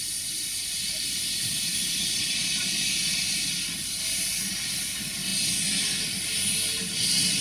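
Small narrow-gauge steam locomotive hissing steam from its open cylinder drain cocks, with a low rumble beneath. The hiss grows stronger and comes in surges from about five and a half seconds in.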